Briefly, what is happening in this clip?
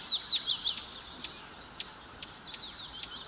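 Birds chirping steadily.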